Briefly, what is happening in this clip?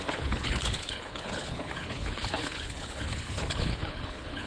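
Mountain bike riding over a rough dirt trail: tyres rolling on dirt, with frequent small clicks and knocks from the bike rattling over bumps.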